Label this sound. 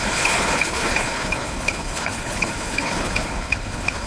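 hazard flasher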